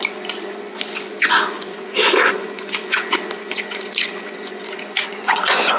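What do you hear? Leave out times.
Close-miked eating: chewing and crunching on spicy pork cartilage (odolppyeo), heard as many scattered crisp clicks and crunches.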